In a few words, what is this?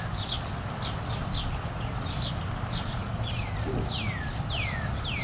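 bird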